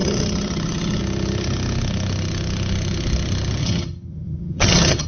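Impact wrench hammering steadily as it drives a bearing press tool, drawing the wheel hub into a new press-in front wheel bearing; it stops about three and a half seconds in, then gives two short bursts.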